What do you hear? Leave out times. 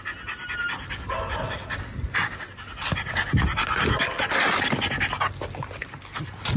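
French bulldog panting hard after vigorous running, with wet slaps and splashes as it paws in a plastic water basin.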